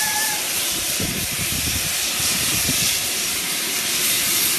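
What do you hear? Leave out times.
Loud, steady hiss of escaping steam from the GWR Modified Hall 4-6-0 steam locomotive 6990 Witherslack Hall.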